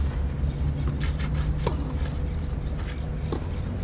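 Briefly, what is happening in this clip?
Tennis rally on a clay court.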